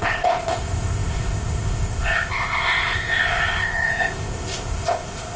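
A rooster crowing once in the middle, a call about two seconds long that falls in pitch at the end. Around it, a kitchen knife knocks on a cutting board while herbs are chopped: a few sharp knocks near the start, the loudest about half a second in, and one more near the end.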